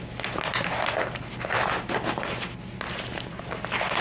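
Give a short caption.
US paper bills, a stack of 50s and 20s, handled and flipped through by hand.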